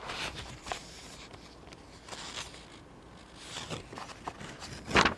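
Pages of a book being turned and handled: several soft papery rustles, with a sharper, louder rustle near the end.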